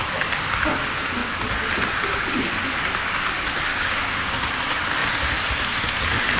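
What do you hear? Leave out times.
HO-scale model trains rolling on KATO Unitrack close to the microphone: a steady rushing noise of metal wheels on rail and small motors that swells and eases several times as the cars pass.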